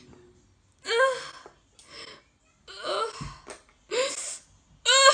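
A woman's short, breathy gasps, about five of them roughly a second apart, as she half-laughs and tries to hold back tears.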